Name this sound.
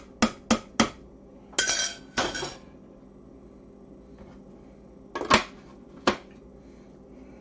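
food processor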